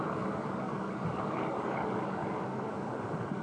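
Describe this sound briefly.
A steady low mechanical hum with a faint even pitch throughout.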